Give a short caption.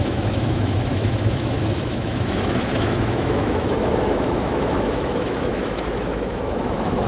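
Automatic car wash heard from inside the car's cabin: spinning cloth brushes sweeping over the windows and body with water spraying, a steady muffled rumble.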